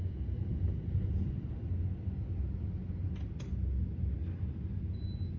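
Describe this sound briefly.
Storm wind buffeting the microphone as a low, steady rumble.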